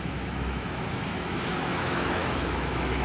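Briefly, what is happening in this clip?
Heavy diesel trucks driving past in mixed road traffic. Engine drone and tyre noise swell and fade as each vehicle goes by.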